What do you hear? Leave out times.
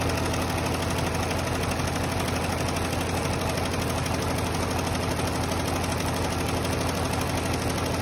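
Multi-needle commercial embroidery machine stitching steadily with a fast, even rattle of needle strokes as it sews down the edges of twill appliqué letters.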